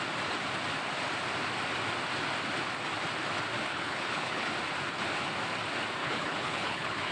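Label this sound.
rain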